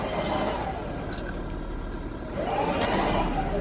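A recovery vehicle's winch hauls a car in on its cable, running steadily with a faint whine that rises and falls twice.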